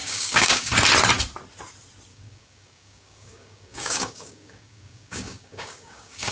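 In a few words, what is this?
paper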